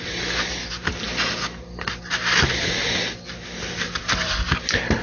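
A knife slicing through a cherry tomato on a paper plate: faint soft scraping with a few small clicks of the blade.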